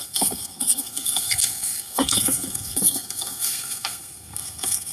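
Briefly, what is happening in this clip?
A small Allen key tightening a bracket bolt on a Jeep Wrangler JL's windshield hinge: irregular light metal clicks and taps as the key is turned and reset on the bolt head.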